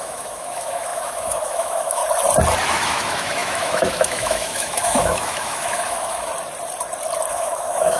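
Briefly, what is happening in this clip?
River water running and trickling, with a few short, sharp knocks scattered through it.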